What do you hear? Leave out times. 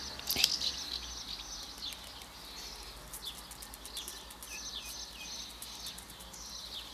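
Small birds chirping in the background: many short, high chirps at irregular intervals, with a few sharp clicks and a low steady hum underneath.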